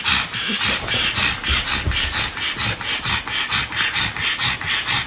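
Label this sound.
dog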